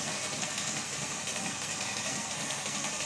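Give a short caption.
Stone grain mill running steadily, its millstones grinding grain fed from a sack in the hopper into meal.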